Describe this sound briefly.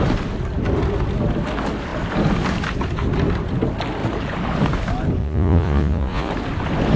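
Quad scull being rowed at a steady rate.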